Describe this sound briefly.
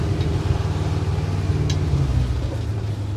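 1962 Ford C750 cabover's 332 Y-block V8 running as the truck drives. The engine revs up and drops back several times.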